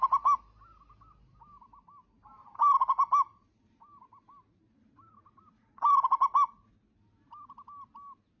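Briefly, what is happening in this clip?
Local Indonesian zebra dove (perkutut) calling.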